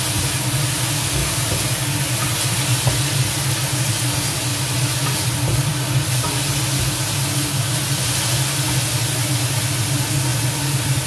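Cubed chicken sizzling as it fries in a nonstick pan, stirred with a wooden spatula that gives a few faint taps against the pan, over a steady low hum.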